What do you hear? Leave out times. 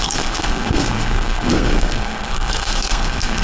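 A Baseball Treasure trading-coin pack being torn open and handled: faint crinkling and tearing of the wrapper.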